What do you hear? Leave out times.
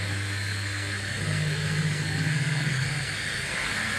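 CNC wood tenoning and grooving machine running: a steady low motor hum under a high hiss.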